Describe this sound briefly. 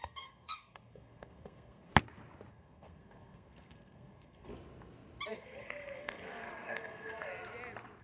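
A football kick-about in a large echoing hall: a few short squeaks and knocks.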